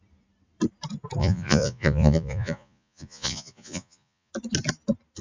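Typing on a computer keyboard: runs of quick keystroke clicks starting about half a second in, broken by short pauses.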